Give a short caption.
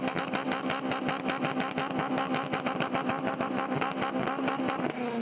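VAZ-2108 four-cylinder engine revved through a tuned twin-tip exhaust, very loud: held steady at high revs with a fast, even pulsing.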